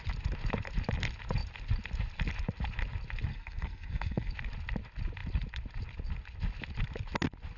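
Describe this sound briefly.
Dog running flat out with a harness-mounted camera: a fast, rhythmic run of thumps from its strides jolting the camera, over a low rumble.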